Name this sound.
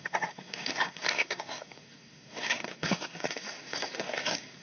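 plastic packaging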